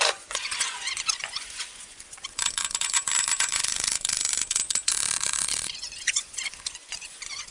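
Metal parts of a differential clicking and knocking as they are handled and fitted during reassembly, with a denser stretch of rapid clicking and rattling in the middle lasting about three seconds.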